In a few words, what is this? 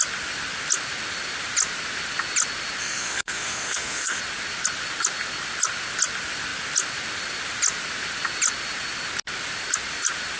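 bat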